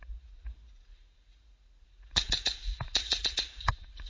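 Airsoft gunfire: a quiet stretch with a few faint clicks, then, about two and a half seconds in, a rapid string of about a dozen sharp pops over a second and a half.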